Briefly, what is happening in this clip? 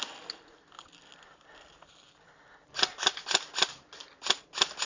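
Airsoft rifles firing in rapid strings of sharp cracks.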